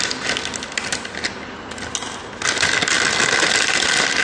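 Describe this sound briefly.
Plastic snack packet (Balaji Chataka Pataka) crinkling and rustling as it is handled and its puffed snacks are tipped out into a steel bowl. Dense crackling throughout, with three louder spells.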